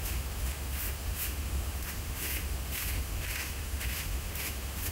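Gloved hand raking through wood-gasifier charcoal and clinker on a perforated metal sieve: faint, short scratchy rattles of the pieces, irregular, about two or three a second, over a low steady rumble.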